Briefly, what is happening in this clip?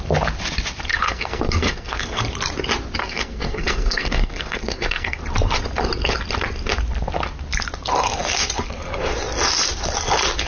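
Close-miked biting and chewing of pan-fried pollock-roe dumplings with a crisp, thin fried skin.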